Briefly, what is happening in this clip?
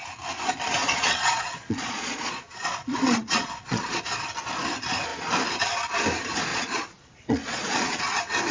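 Repeated rasping strokes of a stone and a long-handled scraper rubbing over an earthen floor.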